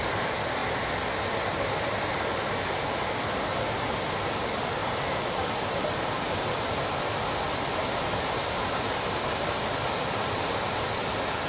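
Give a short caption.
Steady rush of water cascading down the granite walls of a 9/11 Memorial reflecting pool into the basin.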